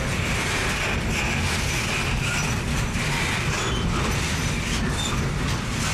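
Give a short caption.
A train running on the track: a steady rumble and hiss with frequent sharp clicks throughout.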